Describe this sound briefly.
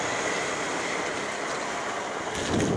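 Wind buffeting the microphone over the steady wash of the sea.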